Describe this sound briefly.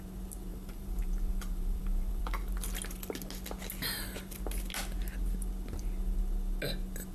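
Close-up eating sounds: a person chewing spaghetti.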